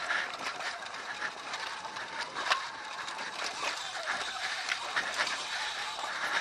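Sur-Ron Light Bee electric dirt bike rolling down a rocky dirt trail: tyres crunching over gravel and stones, with the chain and bike rattling and clicking over the bumps, and a faint steady high whine underneath.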